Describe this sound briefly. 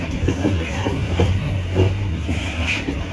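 Empty iron-ore wagons of a freight train rolling past: a steady low rumble.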